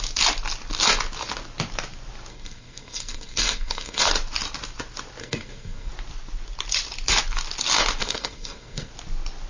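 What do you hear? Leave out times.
Foil trading-card pack wrappers being torn open and crinkled in the hands: a run of sharp crackles and rips.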